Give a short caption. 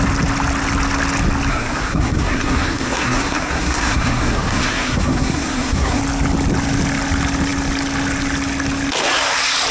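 Water rushing out of a just-unplugged underground drain pipe into a muddy ditch.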